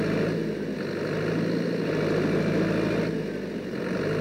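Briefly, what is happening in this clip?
Homemade tractor's engine running under load while the tractor is stuck in mud.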